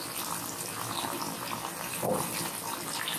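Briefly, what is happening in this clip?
Soya chunks deep-frying in hot oil.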